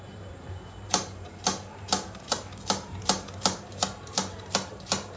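Kitchen knife slicing a red onion directly on a marble countertop: about a dozen sharp, evenly paced clacks of the blade striking the stone, a little over two a second, starting about half a second in.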